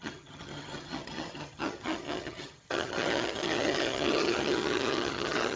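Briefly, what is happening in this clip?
Vinyl upholstery sheet being cut out for a seat cover, a rasping cutting sound.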